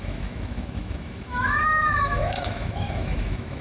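A house cat meows once, a single call that rises then falls in pitch about one and a half seconds in. A couple of light clicks follow right after it, over a faint low background rumble.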